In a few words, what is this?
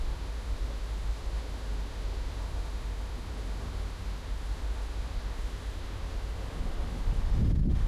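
footsteps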